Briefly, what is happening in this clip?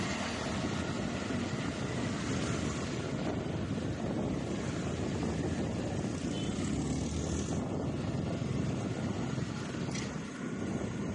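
Riding a motor scooter along a town street: steady wind noise on the microphone over the scooter's engine and passing motorcycle traffic.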